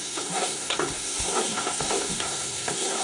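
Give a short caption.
Diced carrots, celery and garlic sizzling in hot bacon fat in an enamel-coated cast iron pot, with a wooden spoon scraping and knocking against the pot as they are stirred. The sizzle is a steady hiss, broken by frequent short clicks from the spoon.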